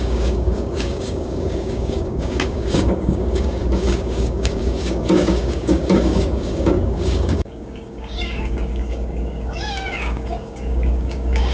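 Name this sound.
kitten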